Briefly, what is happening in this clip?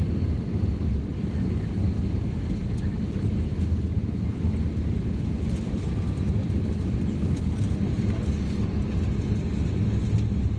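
Steady low rumble inside a jet airliner's cabin as it rolls out after landing and slows onto the taxiway: the wing-mounted turbofan engines running and the undercarriage rolling on the runway, heard from a window seat over the wing.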